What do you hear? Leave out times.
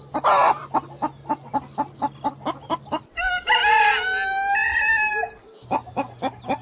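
A flock of chickens.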